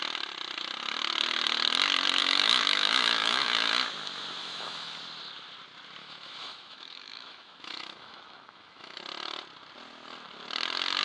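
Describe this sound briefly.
Yamaha motocross bike's engine under race throttle, heard through a helmet-mounted camera.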